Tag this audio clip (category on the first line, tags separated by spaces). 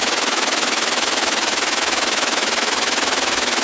Soundscapes > Nature
Ambient Forest